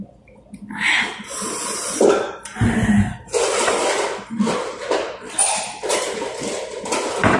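Noisy mouth sounds of a person eating very spicy noodles: a run of about eight hissing, slurping bursts starting about half a second in, each half a second to a second long, with light clicks of a fork on the bowl.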